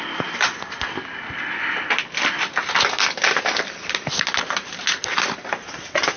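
Irregular rustling and crackling with short sharp clicks, several a second, getting busier about one and a half seconds in.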